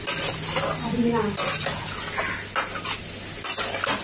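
A steel spatula scraping and knocking against an aluminium kadai as it stirs a pointed gourd and potato curry, about four strokes roughly a second apart, with the gravy sizzling faintly underneath.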